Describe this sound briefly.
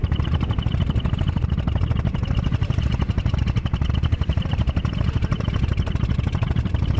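A boat engine running steadily and loudly, heard from on board, with a rapid even pulse and a steady high whine on top.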